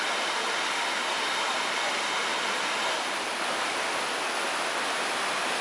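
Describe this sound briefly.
River whitewater rapids rushing over and around boulders: a steady, unbroken water noise.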